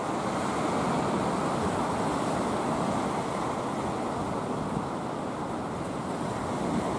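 Sea surf: small waves breaking and washing up a sandy beach in a steady rush.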